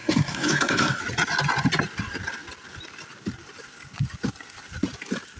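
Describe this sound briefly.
Wooden sled drawn by a water buffalo dragging and bumping along a dirt track.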